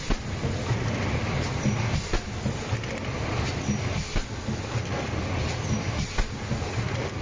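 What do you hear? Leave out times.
Six-cavity fully electric PET blow moulding machine running in production.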